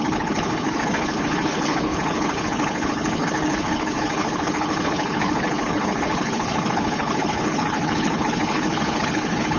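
Concrete mixer machine's engine running loudly and steadily, a fast even pulsing with a steady hum.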